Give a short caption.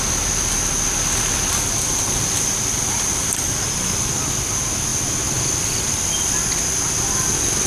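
Steady high-pitched drone of insects in the trees.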